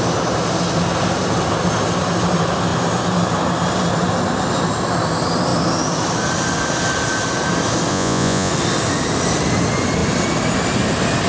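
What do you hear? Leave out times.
Airbus A321 twin jet engines spooling up to takeoff power: a rising whine over a heavy, steady roar.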